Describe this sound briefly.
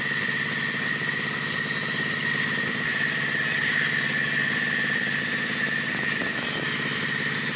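Large band saw running steadily with a high whine, its blade at times cutting through a block of acacia timber fed by hand.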